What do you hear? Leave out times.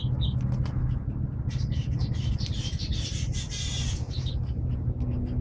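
African grey parrot bathing in a bird bath, beating its wings in the water.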